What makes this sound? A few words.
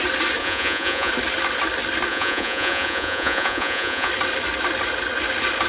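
machine hum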